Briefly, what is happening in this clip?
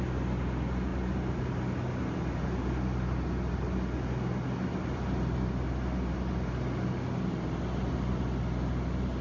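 Steady drone of a propeller airplane's piston engines in cruise, heard from inside the cabin.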